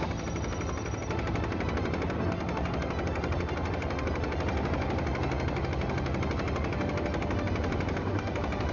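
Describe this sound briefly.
Rapid automatic gunfire from a helicopter-mounted gun, firing in long, nearly continuous bursts over a low steady rumble.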